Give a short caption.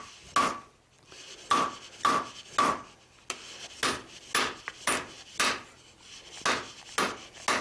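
Hand hammer striking a red-hot mild steel bar on an anvil, drawing it out.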